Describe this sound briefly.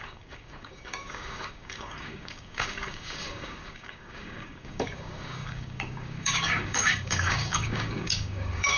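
A metal spoon clinking and scraping against a ceramic bowl while scooping up the last of the chicken noodles from the nearly empty bowl.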